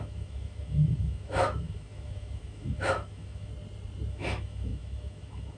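A man's short, sharp breaths out under exertion, about one every second and a half, while he strains to hold a V-sit core position.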